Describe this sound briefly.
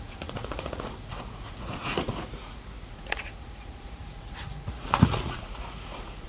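Two Petit Brabançon puppies scuffling inside a fabric pet bag: scattered rustles of the cloth and soft thumps.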